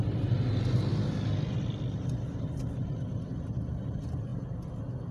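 Steady rumble of a car driving along a road, engine and tyre noise heard from inside the cabin, easing off a little toward the end.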